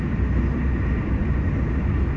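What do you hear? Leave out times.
Steady low rumble of a TGV high-speed train heard from inside the passenger car as it runs.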